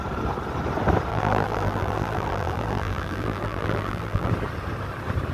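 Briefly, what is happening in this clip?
Yamaha FZ V2 motorcycle's single-cylinder engine running at riding speed, heard over wind buffeting the microphone.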